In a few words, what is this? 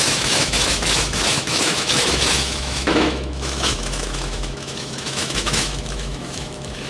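hair dryer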